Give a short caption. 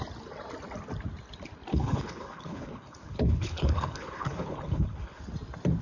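Paddle strokes of an open canoe on calm river water.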